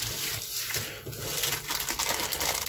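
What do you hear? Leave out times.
Thin clear plastic bag around a chrome-plated model-kit sprue crinkling as it is handled, in quick irregular crackles.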